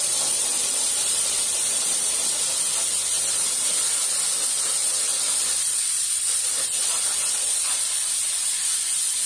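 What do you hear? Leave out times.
High-pressure washer jet hissing steadily as it blasts mud off a truck's steel toolbox and leaf-spring suspension.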